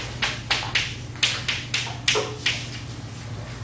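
Chalk tapping and scratching on a blackboard while a word is written, about a dozen sharp strokes in the first three seconds, over a steady low room hum.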